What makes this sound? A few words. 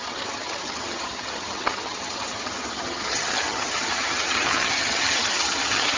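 frying food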